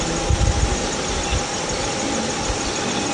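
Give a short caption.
Insects chirring steadily in the grass, a fast fine pulsing high in pitch.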